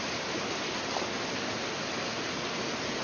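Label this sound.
stream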